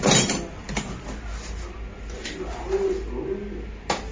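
Kitchen items being handled while looking for the salt: a burst of clattering at the start, then light knocks and a sharp click near the end.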